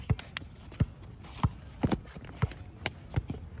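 A basketball dribbled on an outdoor asphalt court, about six hard bounces at an uneven pace, with running footsteps.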